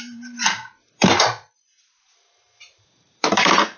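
Plastic tube of cream being squeezed out by gloved hands: two short crackling bursts about two seconds apart, with a faint steady low tone at the start.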